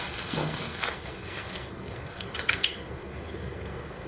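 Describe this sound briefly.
Bathroom sink tap running into a small basin, with water splashing as hands rinse and wash the face after brushing the teeth.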